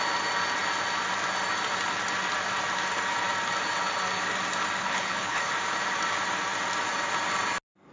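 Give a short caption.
Electric jug blender running, blending chopped plums, peaches, water and ice cubes into juice.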